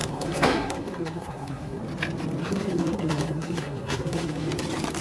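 Pattering, crunching steps in deep snow, with a small dog bounding through it: a run of short, uneven crunches over a steady rustling hiss.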